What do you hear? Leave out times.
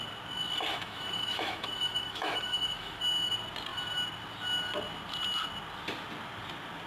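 Chinese cleaver chopping bell pepper on a wooden cutting board: several sharp knocks at an uneven pace.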